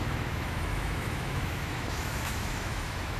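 Steady low rumble of a motor vehicle running, with no rise or fall.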